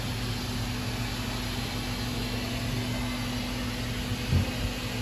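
Steady hum and hiss of running factory machinery, like a blower or fan, with a soft low bump about four and a half seconds in.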